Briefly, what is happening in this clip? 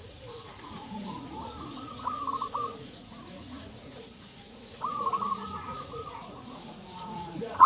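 Zebra dove (perkutut) cooing again and again.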